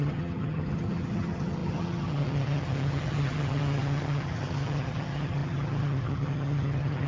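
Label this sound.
boat engine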